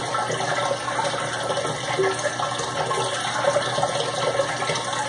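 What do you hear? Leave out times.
Steady rush of water splashing and trickling into a turtle aquarium.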